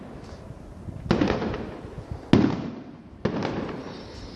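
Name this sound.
fireworks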